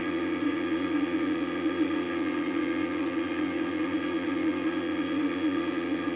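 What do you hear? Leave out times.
Record Power WG250 wet stone sharpener's electric motor running steadily with its speed turned down, turning the grinding and leather honing wheels: a constant hum with a fainter whine above it.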